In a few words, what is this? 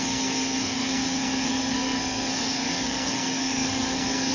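machine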